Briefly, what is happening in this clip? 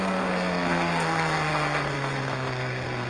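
Sport motorcycle engine and exhaust under way on twisty road, the engine note climbing under acceleration and falling off under engine braking several times.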